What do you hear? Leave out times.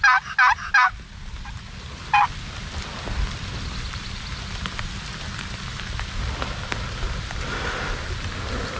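Turkey yelping: a short opening note.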